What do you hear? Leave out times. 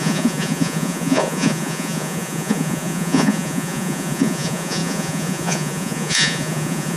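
A cardboard box being opened by hand: scattered small taps, clicks and rustles of handling.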